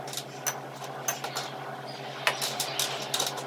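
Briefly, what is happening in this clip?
Cardboard jigsaw puzzle pieces being picked up and set down by hand on a tabletop: light, irregular clicks and taps.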